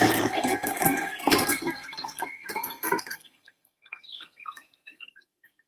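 Water poured from a glass jug into a large glass jar already partly full of water, a splashing pour that thins out about three seconds in to a few scattered drips and trickles.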